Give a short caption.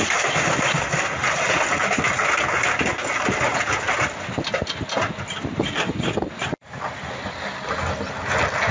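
Doosan DX340LCV excavator's diesel engine running under load as the bucket digs into a pile of broken rock and dumps it into a dump truck's steel bed.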